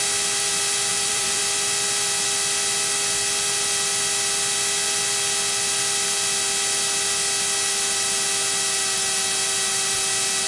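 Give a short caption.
Cirrus SR22's six-cylinder piston engine and propeller running at low taxi power: a steady drone over heavy hiss.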